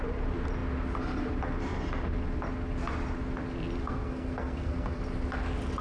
Kamigyo Ward, Kyoto - wooden clogs